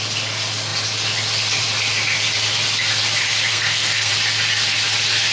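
Marinated chicken pieces sizzling in hot cooking oil as they go into the pan, the sizzle growing steadily louder as more pieces are added.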